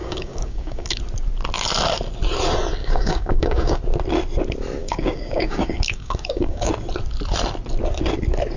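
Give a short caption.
Close-miked crunching and chewing of hard-shell corn tacos, the brittle shells cracking between the teeth.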